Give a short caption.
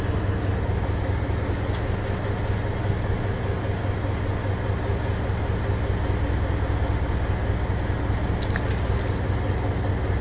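A boat's engine running steadily: a low, even hum with a fast throb.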